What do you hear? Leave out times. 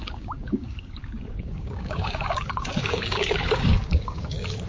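A wet plastic bag crinkling on and off as it is pulled out of the water and lifted, with water dripping and splashing off it.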